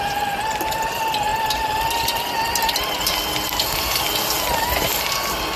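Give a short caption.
Whine of a 1/24-scale RC crawler's small electric motor and gears as it drives, wavering slightly with the load.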